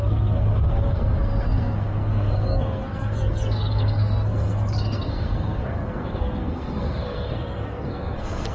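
Outdoor ambience: small birds chirping in short, scattered calls over a steady background of noise and low hum, with a few sharp knocks near the end.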